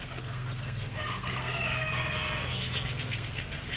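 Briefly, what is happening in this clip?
Guinea pig chewing and nibbling a blade of fresh grass, with bird calls in the background.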